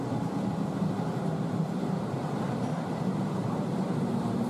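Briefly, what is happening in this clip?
Electric suburban train pulling into an underground station platform and slowing to a stop, with a steady motor hum.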